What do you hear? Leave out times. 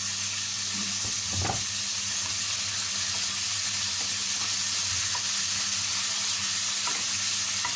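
Beef chunks sizzling in butter in a stainless steel pan, stirred with a wooden spoon that knocks against the pan now and then over a steady frying hiss.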